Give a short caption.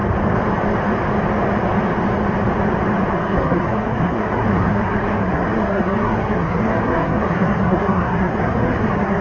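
Sapporo Municipal Subway 9000 series rubber-tyred train running underground, heard from inside the car.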